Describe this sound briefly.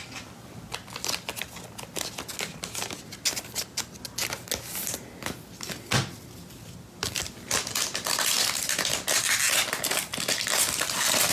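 Trading cards being handled with scattered light clicks and taps.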